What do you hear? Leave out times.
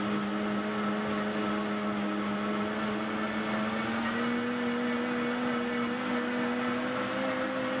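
RawMID Dream Samurai BDS-04 high-power blender (2200 W motor) running at speed, blending fruit, carrot and protein into a smoothie.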